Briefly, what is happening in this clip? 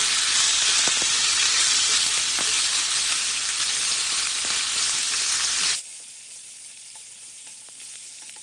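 Thin slices of beef sizzling in hot vegetable oil in a nonstick frying pan as they are spread and stirred with chopsticks, which click against the pan now and then.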